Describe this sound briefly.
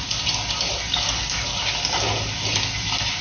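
Whole cumin seeds sizzling faintly in hot oil in a non-stick frying pan, a steady hiss with scattered crackles, as a spatula stirs them.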